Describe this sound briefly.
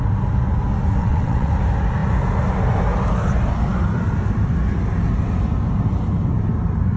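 Car road noise: a steady low rumble.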